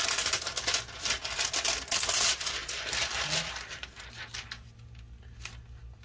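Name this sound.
plastic film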